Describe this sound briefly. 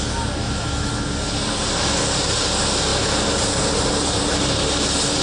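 Embraer E-190 airliner's turbofan engines running with a steady mix of noise and tones.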